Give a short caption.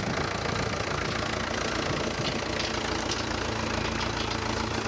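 Vintage Fordson Major tractor's four-cylinder engine running steadily under load as it pulls a plough through stubble.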